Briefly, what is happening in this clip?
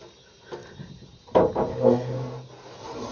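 A hammer nailing corrugated metal roofing sheets.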